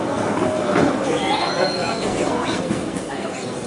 koeln airport, security check - koeln-bonn airport, security check
recorded july 18, 2008.